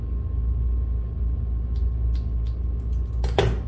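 Scissors snipping through a held section of hair a few times, faint against a steady low hum, then one sharp click near the end.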